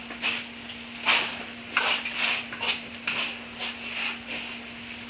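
Irregular rustles and light scuffs of hand work, with cloth being handled among them, over a steady low hum.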